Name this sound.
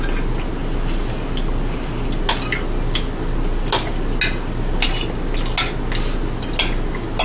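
cutlery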